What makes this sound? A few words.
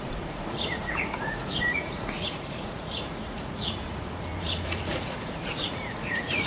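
songbird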